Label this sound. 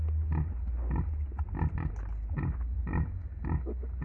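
pig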